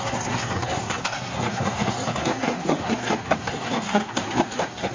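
Belt-driven antique jaw rock crusher running, clattering and knocking in a rapid, uneven run as it breaks rock, heavier in the second half. Under it, the Farmall tractor engine that drives the belt runs steadily.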